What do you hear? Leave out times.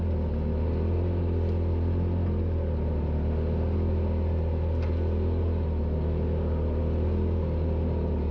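Polaris RZR Pro XP side-by-side's engine running steadily as a deep, even drone.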